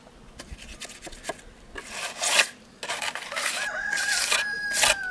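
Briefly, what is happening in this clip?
Steel trowel scraping and spreading wet sand-cement mortar in repeated strokes while plastering a trough mould.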